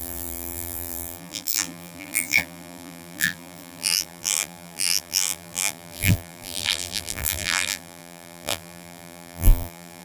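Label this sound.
lipstick case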